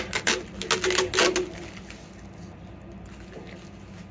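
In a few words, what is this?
bubble wrap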